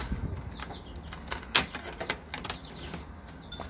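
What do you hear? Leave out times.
Plastic cable ties being threaded and pulled tight, with a wire rack rattling and clicking against a plastic crate.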